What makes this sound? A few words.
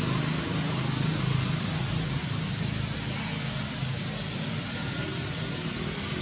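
traffic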